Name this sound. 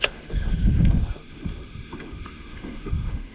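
wind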